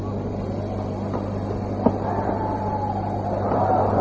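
Badminton racket strikes on a shuttlecock in an arena full of crowd noise over a steady low hum: two sharp hits about a second and a half and two seconds in, the second the louder. The crowd grows louder near the end.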